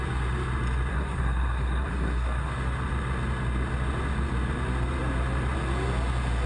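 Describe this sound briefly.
Yamaha R6 inline-four idling steadily on the starting grid, with a field of 600cc sport bikes idling around it and faint revs rising and falling as other riders blip their throttles.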